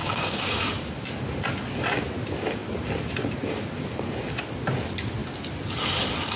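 Freezer frost being bitten and chewed: a run of crisp crunching at the start, a few sharp single cracks after it, and another burst of crunching near the end.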